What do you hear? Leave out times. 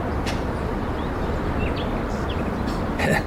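Steady outdoor background hiss.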